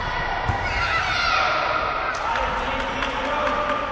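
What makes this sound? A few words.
children shouting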